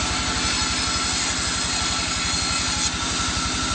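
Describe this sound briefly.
Band saw mill running steadily, its blade sawing through soft albasia (sengon) wood beams fed by hand.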